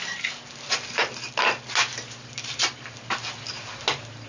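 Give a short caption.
Hand hammer striking hot iron bar stock on an anvil, with ringing metallic blows.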